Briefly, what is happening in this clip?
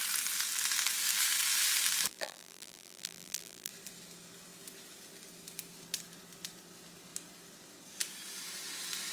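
Fried rice with tempeh and vegetables sizzling in a frying pan as it is stirred and turned with a spatula.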